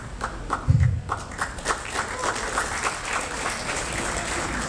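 Audience applauding: a few separate claps that build into steady clapping, with a short voice about a second in.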